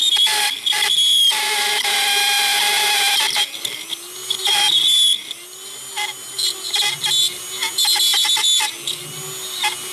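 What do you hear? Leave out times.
Handheld rotary tool with a burr grinding into a toe crack in a training hoof to open up the cavity.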